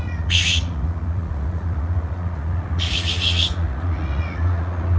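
A cat meowing faintly, two short high-pitched meows, interleaved with three brief hissy bursts that are the loudest sounds, the longest around two and a half seconds in.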